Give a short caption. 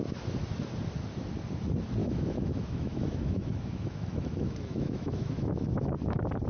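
Wind buffeting the microphone in a steady low rumble over the wash of ocean surf.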